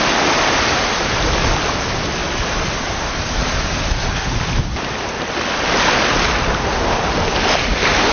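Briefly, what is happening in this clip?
Sounds aboard a small sailboat under way at sea.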